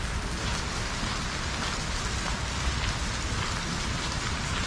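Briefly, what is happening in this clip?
Steady rain: an even hiss full of small drop ticks, over a low steady rumble.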